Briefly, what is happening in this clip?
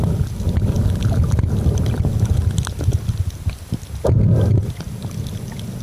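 Muffled underwater sound from a camera held under water.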